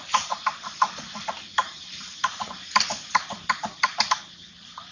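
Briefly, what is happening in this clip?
Baby macaque sucking and smacking on its own hand.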